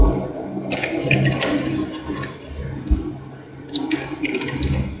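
Fuel mix for a two-stroke chainsaw being made up in a plastic bottle: scattered clicks and knocks of the bottle and cap being handled, with some liquid pouring and sloshing.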